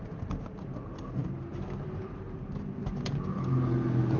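A steady motor-like hum that grows louder toward the end, with light clicks and rustles of a wire being worked through plastic trim, and one sharper click about three seconds in.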